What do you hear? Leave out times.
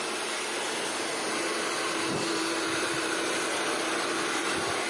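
Household hair dryer running steadily, its air blown into the exposed indoor coil of a split air conditioner to clear out dust.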